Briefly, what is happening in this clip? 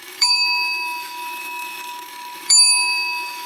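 Soundtrack effects.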